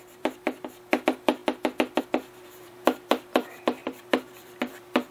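Writing strokes tapping on a hard writing surface: a run of quick, irregular sharp taps, with a short pause in the middle.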